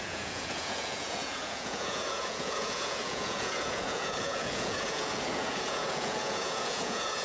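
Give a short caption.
A Nathan K5LA air horn on the lead GE P42DC locomotive finishes its blast.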